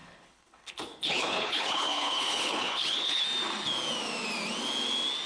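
Cordless drill held in a portable drill guide boring a hole into an oak floor. It starts with a short blip about half a second in, then runs steadily with a high whine that sags in pitch as the bit bites, about three and a half seconds in, and recovers.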